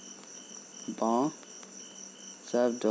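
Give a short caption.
Insects chirping steadily throughout, a continuous high trill over a lower, regularly pulsing chirp.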